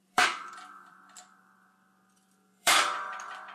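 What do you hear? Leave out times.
Sheet-steel AK-47 receiver flat being folded in a jig by a hydraulic press: light metallic ticks and creaks.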